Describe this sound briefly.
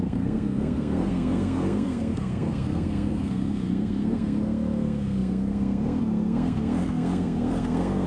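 ATV engine running under load off-road, its note rising and falling with the throttle.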